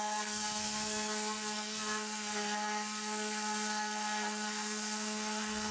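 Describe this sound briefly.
Pneumatic tornado-style cleaning gun blasting compressed air: a loud, steady hiss with a steady buzzing hum from the whirling nozzle tube.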